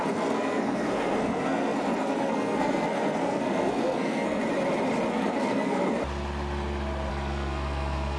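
Rumbling road and engine noise of a vehicle being driven. About six seconds in it cuts off suddenly and gives way to a steady low hum of an engine or motor running.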